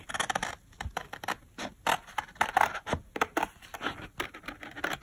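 Scissors cutting through cardstock: a run of short, irregular snips with the paper rustling between them.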